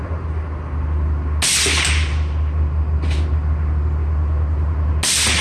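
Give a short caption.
AR-15 chambered in .300 Blackout firing hand-loaded rounds.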